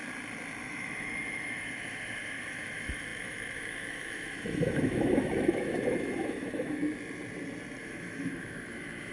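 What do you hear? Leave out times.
Scuba regulator exhalations heard underwater.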